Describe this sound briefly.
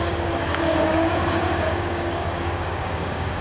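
Heavy construction machinery running steadily, a Liebherr crawler crane's diesel and other plant.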